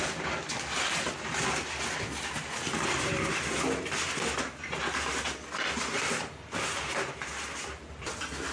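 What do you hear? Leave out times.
Handling noise as artificial foam flowers and leaves are pushed into a fibre-filled vase: irregular rustles, rubs and light taps.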